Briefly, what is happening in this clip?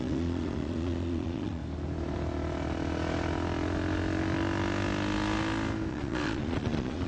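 Motorcycle engines running on a street ride, the nearest one loud. Its revs climb in long swells and fall back several times, with sharp drops as the throttle comes off.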